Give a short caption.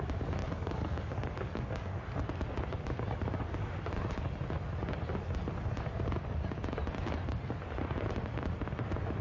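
Aerial fireworks display: a dense, continuous rumble of shell bursts with many sharp cracks and crackles over it.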